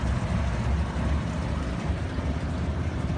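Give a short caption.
Tugboat's Mitsubishi 10DC11 marine diesel main engine running steadily under way, a low, even rumble.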